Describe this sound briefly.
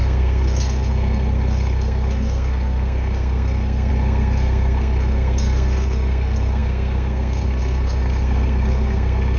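An engine idling steadily, a low even hum.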